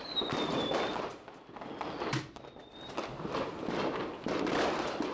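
Fireworks going off, a dense run of rapid pops and crackles. A falling whistle sounds at the start and one sharper bang comes a little over two seconds in.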